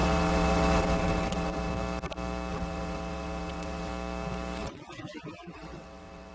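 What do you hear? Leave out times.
Loud electrical mains hum with a buzzy stack of overtones, typical of a ground loop in an audio feed.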